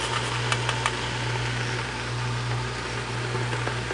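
Diced vegetables sizzling faintly as they sauté in an Instant Pot, over a steady low hum, with a couple of light scrapes from a fine rasp grater grating nutmeg about a second in.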